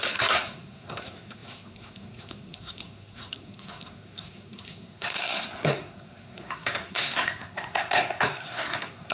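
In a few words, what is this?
handling noise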